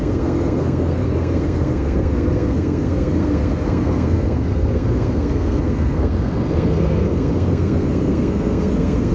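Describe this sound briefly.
Wind rushing over the camera microphone on a moving motorcycle, with the Zongshen RX3's engine running steadily underneath at road speed.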